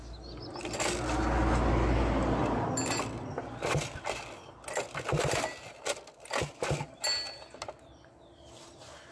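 A couple of seconds of rustling, then a run of sharp metallic clinks and knocks, about eight in four seconds, from hands handling the metal parts of a small tiller whose engine is not running.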